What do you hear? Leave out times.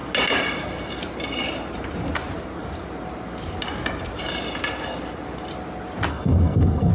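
A few light metallic clinks.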